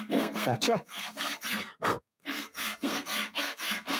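Hand saw cutting a tenon cheek in wood with quick, even back-and-forth strokes, about three to four a second, with a short break about two seconds in.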